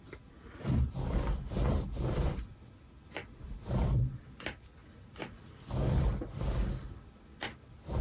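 Sharp scissors trimming the cloth-strip pile of a proggy rag mat: a few crisp snips scattered among repeated rustling and brushing of the fabric strips as the pile is ruffled.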